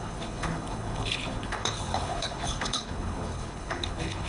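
A metal tablespoon scooping crushed oat flakes out of a blender cup, with about four light clinks of the spoon against the container in the middle.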